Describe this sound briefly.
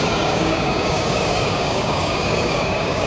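Washington Metro train pulling into an underground station. The wheels rumble steadily on the rails.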